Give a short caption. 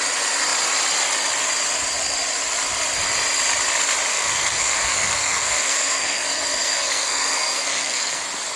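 Kress 60 V cordless brushless electric hedge trimmer, powered from a backpack battery, running steadily while cutting a hedge. It makes an even motor whine with a constant high tone.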